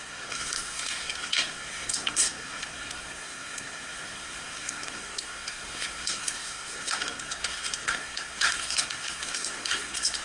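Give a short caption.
Irregular light clicks and ticks of a small screwdriver and wires being handled at a circuit board's screw terminal block, as fan leads are fastened in. The clicks come in scattered clusters.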